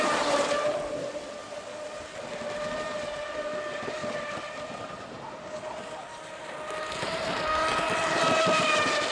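Brushless electric motor and propeller of an RC hydroplane racing boat running at speed: a steady high whine over the hiss of spray. It is loudest at the start and swells again about eight seconds in, then fades near the end.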